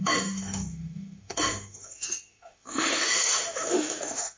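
Wire balloon whisk beating thick chocolate batter in a glass bowl, its wires scraping and clinking against the bowl in several spells, the longest near the end. The batter is being mixed right after the melted chocolate was added.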